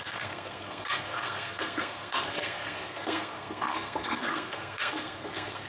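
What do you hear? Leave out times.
Mushroom pepper gravy sizzling steadily in a pan.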